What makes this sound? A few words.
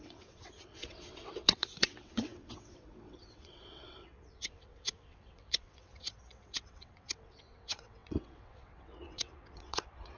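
lighter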